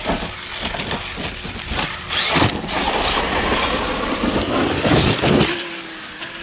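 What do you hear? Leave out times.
Large Arrma RC car running hard over gravel: loud tyre and gravel noise that swells and falls as it drives.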